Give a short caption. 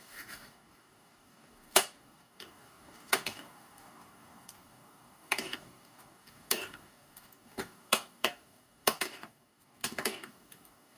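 Metal spoon clinking against a glass bowl: scattered sharp clinks while avocado is scooped into chunky salsa.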